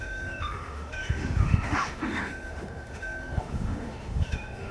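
Chimes ringing: several clear tones at different pitches, each sustained and overlapping the next. Two short noisy sounds come about two seconds in.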